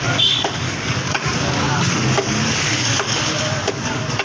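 Busy street-food stall: background voices and general bustle, with sharp clinks of a serving spoon against plates as rice is dished out.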